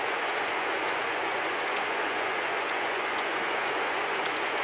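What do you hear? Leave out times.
River flowing in a steady, even rush, with scattered light ticks above it.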